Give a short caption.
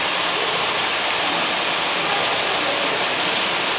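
Steady, unbroken rushing noise.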